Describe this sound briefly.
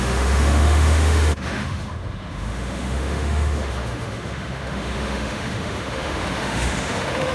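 LNG-powered Autocar ACX automated side-loader garbage truck at work: the engine running while the hydraulic arm grabs, lifts and dumps carts with repeated knocks and bangs, and the air brakes hiss as the truck stops and moves between carts.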